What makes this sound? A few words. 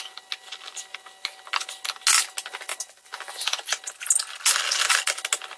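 clamp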